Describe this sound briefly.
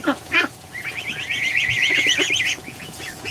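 Young geese and ducks calling: two long runs of rapid, high trilling peeps.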